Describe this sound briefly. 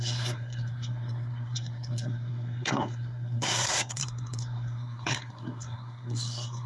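Mukbang eating of steamed mussels with rice: a fork and spoon click and scrape on the plate and the shells, with chewing and a couple of longer noisy slurps. A steady low hum runs underneath.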